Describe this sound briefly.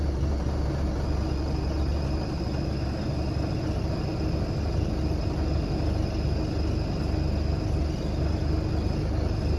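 A 2003 Scania L94UB city bus heard from inside the passenger saloon while driving: steady engine drone and road rumble.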